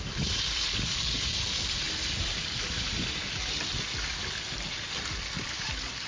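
Chef's knife chopping a pepper on a wooden cutting board, a few faint taps. A hiss comes in about half a second in and slowly fades, louder than the taps.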